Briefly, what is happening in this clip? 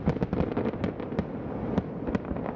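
Aerial fireworks display: a dense, continuous barrage of shell bursts with many sharp bangs and crackling.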